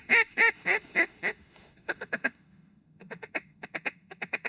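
Mallard duck call blown by a hunter: a run of about seven loud quacks that taper off, then short bursts of quick clucking chatter, calling a single passing mallard in to the decoys.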